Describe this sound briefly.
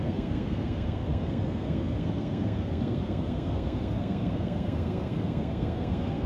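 Ocean surf breaking and washing, heard as a steady rushing noise with wind blowing on the microphone.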